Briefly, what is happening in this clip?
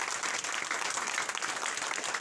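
Audience applauding, with steady, dense clapping from many hands.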